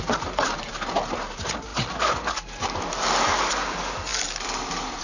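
Steel plastering trowels scraping and tapping against a wall as a thick decorative plaster coat is spread: a run of short scrapes and clicks, then a longer hissing scrape about two and a half seconds in.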